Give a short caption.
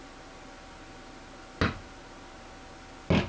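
Claw hammer driving nails through the edge of a stretched beaver pelt into a wooden board, tacking the hide flat for drying.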